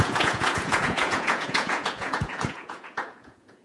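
Audience applauding, a dense patter of hand claps that thins out and dies away about three seconds in.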